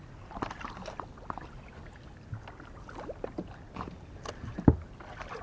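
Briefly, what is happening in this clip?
Water lapping against a small wooden boat's hull.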